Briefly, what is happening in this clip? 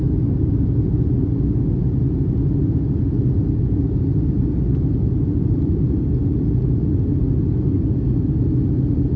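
Steady, loud cabin noise inside a Boeing 757-224 climbing out after takeoff: the low-pitched drone of its Rolls-Royce RB211 turbofans and the air rushing past the fuselage, holding level with no change.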